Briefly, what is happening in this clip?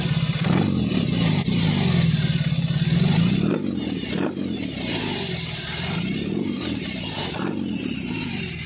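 BMW R18's 1,802 cc boxer twin running through custom slip-on mufflers, revved repeatedly by hand on the throttle. The revs rise and fall back to idle several times.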